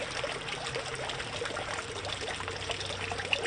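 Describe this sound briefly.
Water from a small garden-pond fountain pump trickling and splashing steadily into the pond, with a faint steady hum underneath.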